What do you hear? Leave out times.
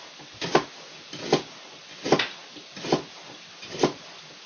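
Chef's knife chopping rhubarb stalks on a plastic cutting board.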